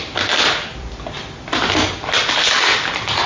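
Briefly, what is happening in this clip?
Small screws and parts of a USB charging panel kit being handled on a wooden worktop.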